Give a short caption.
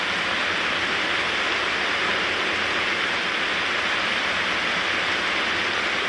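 Heavy rain pouring down steadily: an even, unbroken hiss that does not let up.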